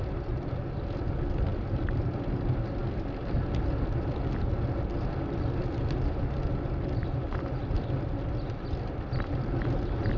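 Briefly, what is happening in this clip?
Steady wind rumble on the microphone of a moving bicycle, with city street traffic running.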